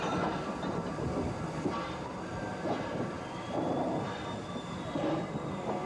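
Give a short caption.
Steam locomotive shunting wagons.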